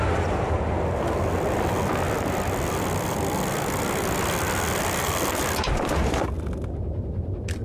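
Steady rushing wind, broken by a few sharp clicks and knocks about five and a half seconds in. After that it drops to a quieter, duller low rumble.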